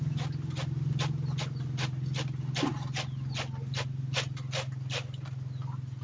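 Hot oil frying in a wok under a wire skimmer of drained macaroni chicharon. Over it run a steady low hum and sharp clicks about two or three times a second.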